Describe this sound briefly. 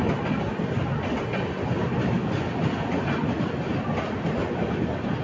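Passenger express train coaches running past at speed: a steady, loud rumble of wheels on rail, with irregular clacks as the wheels cross rail joints.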